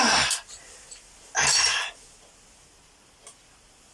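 A man's straining groan, falling in pitch, at the start, then a short breathy sigh about one and a half seconds in.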